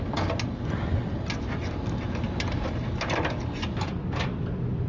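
Scattered short clicks and knocks of hand work on an air-conditioner condensing unit, about seven in all, over a steady low hum.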